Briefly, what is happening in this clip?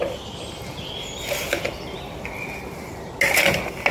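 Salad of lettuce, tomato and corn being tossed with plastic salad servers in a plastic bowl.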